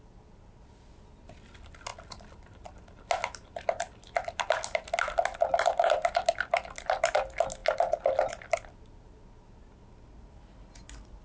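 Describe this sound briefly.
A wire whisk stirring liquid egg-and-sugar batter in a glass bowl.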